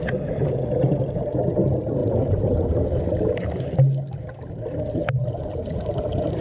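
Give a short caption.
Underwater sound picked up by a dive camera in its housing: a steady, muffled low rumble of water with gurgling, and scattered faint clicks.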